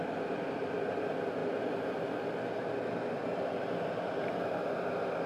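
Steady machinery noise: an even, unchanging hum with faint constant tones under it.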